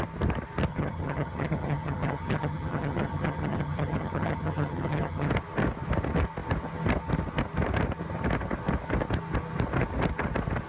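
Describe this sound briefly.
Speedboat engine running steadily at speed, a continuous drone, with frequent irregular knocks of the hull slapping over the waves and wind buffeting the microphone.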